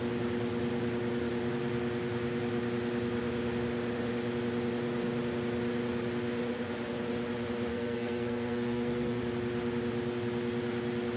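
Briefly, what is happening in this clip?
A steady mechanical hum, a few constant low tones over a light even hiss.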